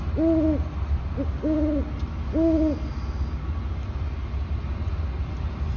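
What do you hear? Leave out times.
A sleeping car passenger snoring.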